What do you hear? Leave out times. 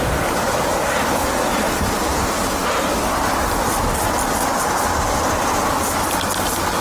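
Outdoor ambience of a walk along a rural path: a steady low rumble and hiss, faint voices, and scattered short chirps and clicks, with no single sound standing out.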